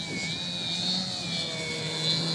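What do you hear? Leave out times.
Radio-controlled Funtana aerobatic model airplane's motor and propeller buzzing in flight.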